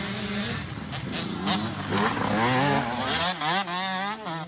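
Motocross dirt bike engines revving close by as riders crest the hill, loudest around the middle, with quick rises and falls in revs near the end as a bike passes and heads downhill.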